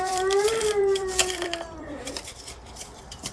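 A person's voice holding one long note for about two seconds that dips at the end, with faint clicking from a seasoning shaker being shaken over a pot.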